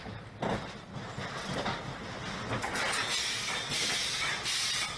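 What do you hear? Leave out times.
Roller coaster train rolling slowly into the station on its brakes.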